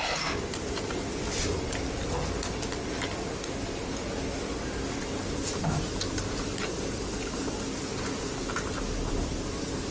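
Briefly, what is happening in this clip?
Springer spaniel puppies suckling from their mother: scattered small clicks and smacks.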